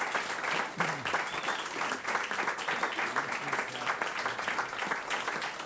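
Audience applauding, a dense patter of many hands clapping that starts to thin out near the end.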